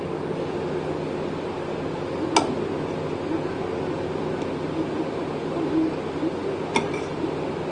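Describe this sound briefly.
A steady mechanical hum, like a fan, runs throughout.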